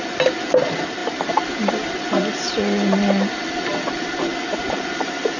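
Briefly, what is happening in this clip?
Wooden spoon stirring and scraping through peppers, onions and mushrooms in a cast iron skillet over a faint sizzle.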